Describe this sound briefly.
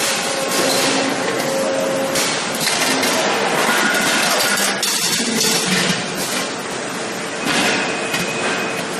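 Automated solar water heater tank production machinery running.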